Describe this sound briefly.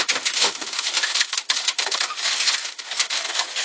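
Washing machine being pushed back into place over a concrete floor: a continuous, uneven scraping and crackling as it slides.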